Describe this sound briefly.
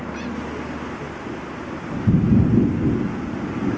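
Wind gusting against the microphone.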